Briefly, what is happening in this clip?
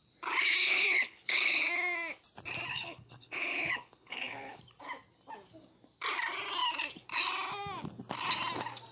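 Miniature pinscher puppy growling angrily in a rapid string of short, high-pitched growls and yaps, with a few brief pauses.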